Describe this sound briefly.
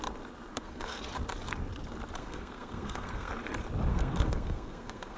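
Mountain bike riding down a rough dirt singletrack: tyres rolling over dirt and stones, with frequent clicks and rattles from the bike.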